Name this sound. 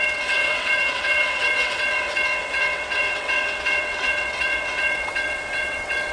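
crossing bell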